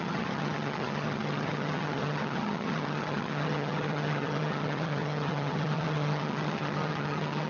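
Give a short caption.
Water rushing over a low dam spillway into whitewater, a steady loud rush.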